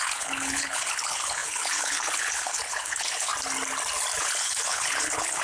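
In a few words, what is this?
water trickle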